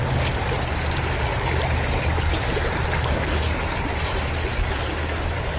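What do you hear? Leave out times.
Shallow creek flowing steadily over riffles: a soft, continuous rush of running water.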